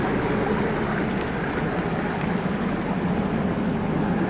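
Creek water running steadily over a rocky bed, a continuous even rush.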